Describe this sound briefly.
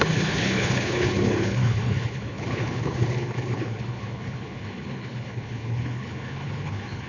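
Hot-air rework station blowing steadily, its fan humming, as it heats a shorted oscillator chip to desolder it from the board.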